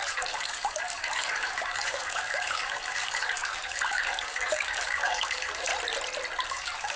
Chambery, France - Train tunnel
Into an underground mine train tunnel, water is quietly flowing.